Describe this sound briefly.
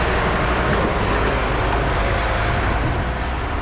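Diesel engine of a farm loading machine running steadily.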